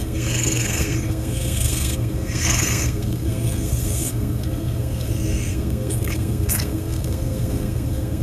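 A cat breathing noisily through a congested nose, with short hissy breaths about every two seconds over a low steady hum. The congestion comes from a cryptococcal infection that has swollen her face and airways.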